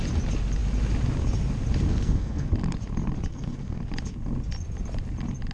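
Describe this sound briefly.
Willys CJ-2A Jeep's four-cylinder flathead engine running as the Jeep drives over rough dirt and gravel, with steady rattling and knocking from the body over the bumps.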